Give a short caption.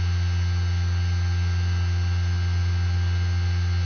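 Steady low electrical hum with faint higher whining tones from the magnetic levitation rig that holds a small magnet cube floating between two cylindrical drivers.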